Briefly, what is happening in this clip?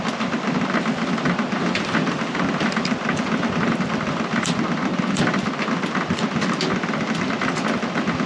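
Wood fire burning in a King Camp wood-burning camp stove.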